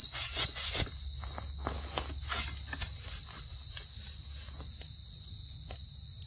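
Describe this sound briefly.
A steady high-pitched drone of insects calling.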